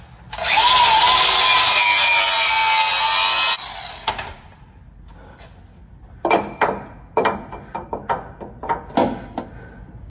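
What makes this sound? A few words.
power tool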